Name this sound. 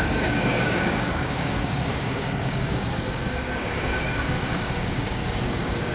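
passenger train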